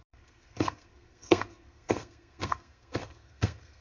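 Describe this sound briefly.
Kitchen knife chopping cabbage kimchi on a cutting board.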